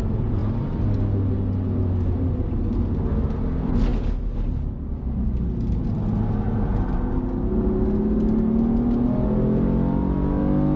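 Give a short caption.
BMW M4's twin-turbo straight-six engine heard from inside the cabin under hard track driving, the revs climbing and falling as it accelerates and lifts.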